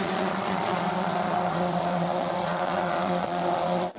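Mazda Miata race cars' four-cylinder engines running hard at steady, high revs as a pack goes by. The sound cuts out for an instant near the end.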